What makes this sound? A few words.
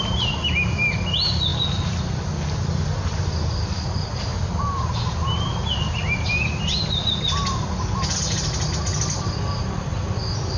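bird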